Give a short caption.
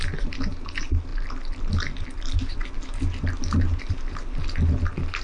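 Two cats eating from raised bowls close to the microphone: wet lapping and chewing, made of many quick irregular clicks and smacks.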